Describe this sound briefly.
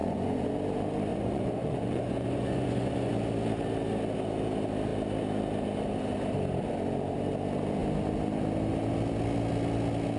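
Engine of a 120-class youth racing snowmobile under way.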